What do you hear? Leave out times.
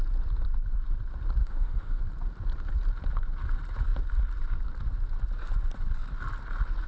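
Mountain bike riding fast along a dirt forest trail, heard through a rider-mounted action camera: continuous wind buffeting on the microphone over tyre rolling noise, with occasional clicks and rattles from the bike.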